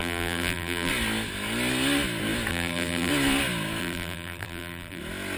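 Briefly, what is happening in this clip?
Enduro motorcycle engine heard on board while the bike is ridden along a rough woodland trail.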